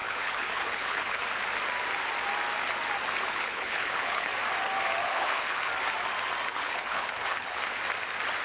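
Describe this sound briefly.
Large concert audience applauding: steady, dense clapping of many hands.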